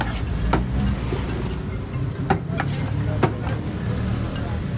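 About five sharp clinks of a steel serving spoon against a large steel pulao tray, spread over the first three and a half seconds, over a steady low hum of street traffic.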